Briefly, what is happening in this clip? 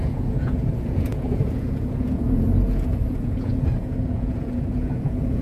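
Inside a car driving slowly over a rough unpaved stone road: a steady low rumble of engine and tyres.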